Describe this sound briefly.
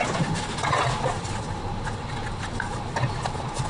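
Small metal parts of a rusty die-cast toy dump truck being handled and pried apart with pliers: irregular clicks, taps and clinks.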